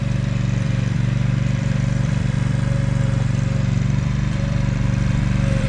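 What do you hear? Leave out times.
Bad Boy zero-turn mower's engine running steadily as the mower drives along, towing a spot sprayer on its trailer cart.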